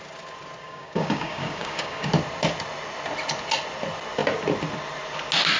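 Plastic clicks, knocks and rattles of a filament spool and a plastic drying-box spool holder being handled, starting about a second in, with a few sharp clicks near the end as the holder's cover is taken off.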